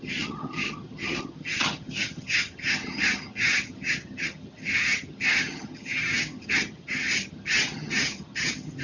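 Stainless-steel slant safety razor with a first-use Wizamet Super Iridium blade cutting three-day stubble through shaving lather: a run of short, scratchy strokes, a little under three a second, starting about two seconds in.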